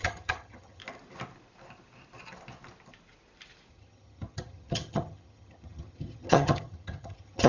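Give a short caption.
Telephone cable wires being pressed into the terminals of a phone junction box with a plastic punch-down tool: scattered sharp clicks and small plastic handling noises.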